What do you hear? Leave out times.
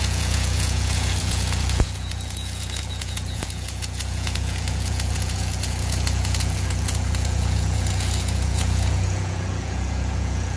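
Electric arc welding on a steel pipe grill body: the arc makes a steady hissing crackle.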